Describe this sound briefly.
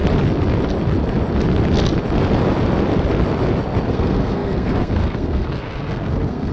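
Wind buffeting the microphone of a camera mounted on a moving road bicycle: a loud, steady rush of wind noise, with a few brief clicks.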